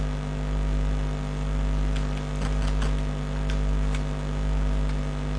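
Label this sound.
mains hum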